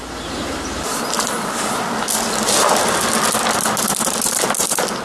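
Wood sawdust pellets dropped by hand into a bucket, clattering onto the pile: scattered clicks at first, thickening into a dense clatter in the second half, then stopping near the end.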